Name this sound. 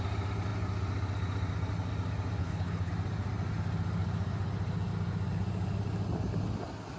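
truck engine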